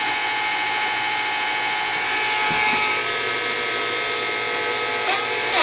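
Old home-movie film projector running with a steady high-pitched mechanical whir and hiss. A few sharp clicks and a brief rattle come near the end.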